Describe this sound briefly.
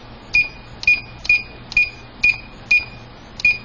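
Astro Products automatic battery charger beeping at each button press: about ten short, high beeps as the charge rate and display are set.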